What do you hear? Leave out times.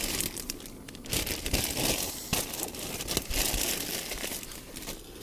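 Clear plastic zip-lock bags crinkling as they are pulled open and rummaged through by hand, in about four bursts of rustling.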